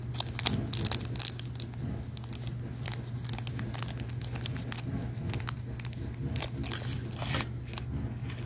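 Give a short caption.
Foil trading-card booster pack wrapper crinkling and being torn open by hand, with scattered crackles, sharp clicks and rustling, over a steady low hum.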